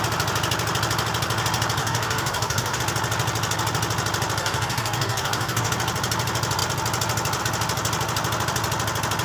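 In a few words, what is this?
boat engine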